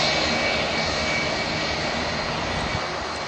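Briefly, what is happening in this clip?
A Boeing 757-200's two jet engines running at low power as it taxis past.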